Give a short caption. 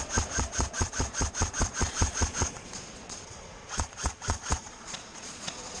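Airsoft electric rifles firing on full auto.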